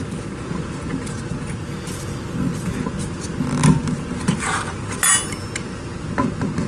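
Scattered metal clicks and clinks as an outboard water pump housing with a new impeller is worked down over the driveshaft and studs onto the lower unit. A louder knock comes about three and a half seconds in, and a sharp ringing metal clink about five seconds in.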